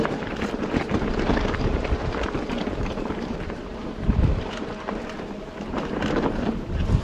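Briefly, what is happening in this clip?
Mountain bike riding over rough dirt and grass trail: wind buffeting the microphone, tyres rumbling and the bike rattling and clicking over bumps.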